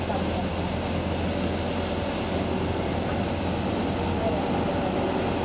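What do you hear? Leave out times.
Compact street sweeper running steadily, its engine humming low under the noise of its brooms on the paving.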